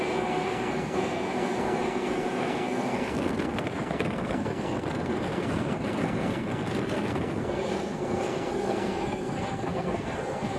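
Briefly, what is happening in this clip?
Express train running at speed, heard at an open coach door: wheels on the rails and rushing air.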